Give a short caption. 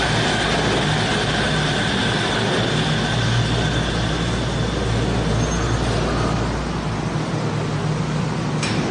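Suspended monorail train pulling into the station.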